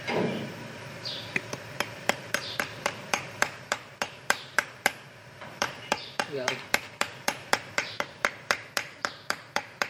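A small hammer tapping a short metal sleeve set over a battery's lead terminal post. The sharp taps come in a quick, even rhythm of about three a second, starting after a short pause at the beginning.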